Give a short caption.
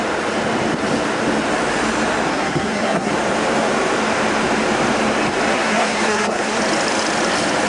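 Hong Kong double-decker tram running along its street track, a steady rumble and rattle of wheels on rails mixed with road traffic.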